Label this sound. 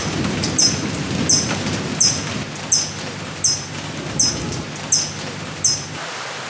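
hummingbird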